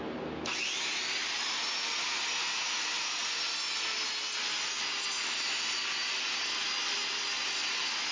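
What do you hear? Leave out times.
Die grinder whining steadily at high speed as an abrasive wheel and a small sanding drum grind down the weld around a welded-on steel pin boss.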